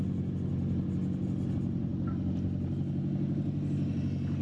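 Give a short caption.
A car engine running steadily at idle, with several short revs.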